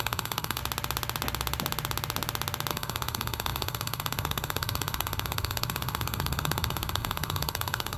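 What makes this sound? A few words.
ignition coil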